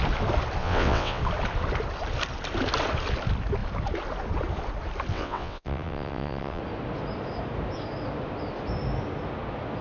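Wind buffeting the microphone and water splashing as a kayak is paddled along a river. After a sudden cut about five seconds in, the sound drops to a quieter steady water-and-air hiss with a few faint high chirps.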